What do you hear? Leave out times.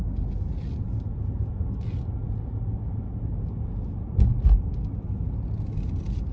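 Steady low rumble of road and engine noise inside the cabin of a moving car.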